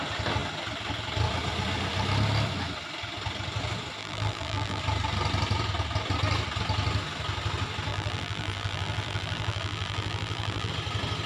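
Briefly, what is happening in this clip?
Diesel engine of a Toyota Dyna 130HT dump truck running steadily, its tipper body raised to unload.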